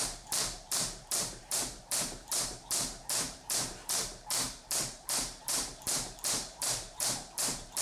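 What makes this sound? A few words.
jump rope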